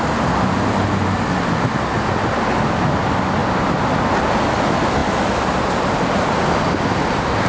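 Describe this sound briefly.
Steady road-traffic noise.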